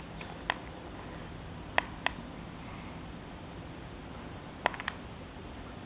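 Sharp plastic clicks of buttons being pressed on an electric bike kit's LCD display: a pair about two seconds in and a quick run of three near five seconds.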